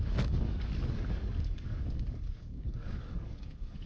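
Wind buffeting the camera microphone: a loud, uneven low rumble with a few faint clicks over it, easing slightly near the end.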